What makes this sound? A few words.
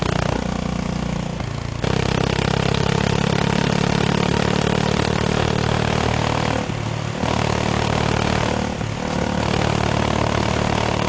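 motorcycle engine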